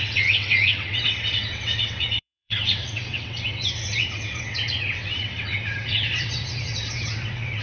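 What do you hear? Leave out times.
A dense chorus of small birds chirping and singing, over a low steady hum.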